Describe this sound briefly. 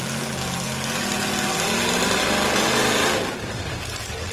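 Demolition derby truck engines running.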